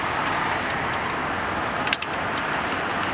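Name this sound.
traffic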